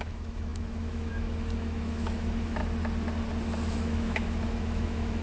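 A steady low motor hum with a steady tone in it. Scattered light clicks and taps sound over it, from work at a fruit cart's cutting board.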